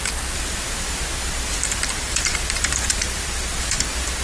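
Computer keyboard keys clicking in short runs of keystrokes as a command is typed, over a steady low hum.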